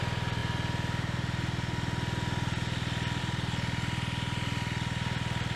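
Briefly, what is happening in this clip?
Garden tractor's engine running steadily at a constant speed.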